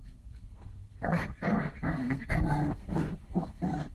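Cocker spaniel growling: a string of about eight short growls, starting about a second in.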